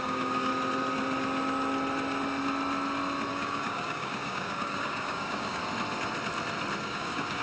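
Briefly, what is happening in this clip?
Diesel train running along the track.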